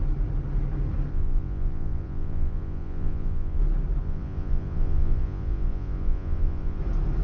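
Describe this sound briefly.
Engine and road noise of a moving camper van heard inside its cab.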